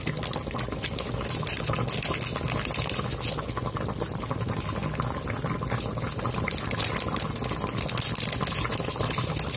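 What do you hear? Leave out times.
Watery chicken and potato curry boiling hard in a kadhai, a continuous crackle of small popping bubbles as the gravy boils down.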